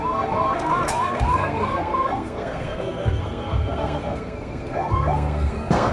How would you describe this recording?
Brussels, Rue de la Loi, Ambiance during the demonstration. Bruxelles, Rue de la Loi pendant une manifestation.